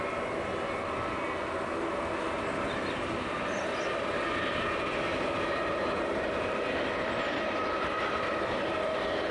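Airliner engines running with a steady whine of a few tones, slowly growing louder.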